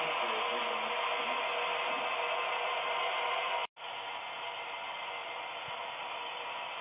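HO scale model train running along the layout: a steady whir and rumble of its many metal wheels rolling on the rails. It breaks off abruptly about three and a half seconds in and resumes a little quieter.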